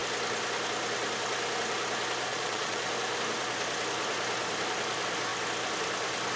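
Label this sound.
car engine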